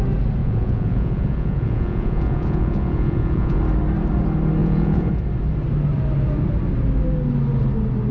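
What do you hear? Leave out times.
VW Golf 7.5 GTI TCR's turbocharged 2.0-litre four-cylinder engine at full throttle.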